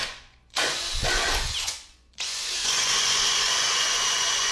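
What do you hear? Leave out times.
Makita XPH14 18V LXT hammer drill in plain drill mode at speed 2, boring holes through a wooden beam with a 1¼-inch spade bit.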